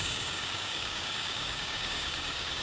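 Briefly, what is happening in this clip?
Cordless drill running steadily in reverse, grinding the cutting end of a small screw extractor into a stripped key-fob screw head to cut notches for the extractor to grip, with metal shavings coming off the screw.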